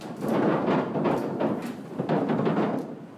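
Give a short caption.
Wooden roof edges of a log cabin lifting and knocking in the wind: clusters of rattling, clattering knocks that come in about five surges with the gusts. It is the sign of a roof that is not secured down.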